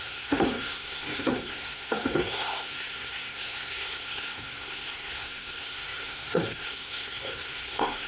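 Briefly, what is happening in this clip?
Yoghurt-marinated chicken pieces frying in a non-stick pan over a raised flame while a wooden spatula scrapes and stirs them, cooking off the last of the liquid so the masala dries.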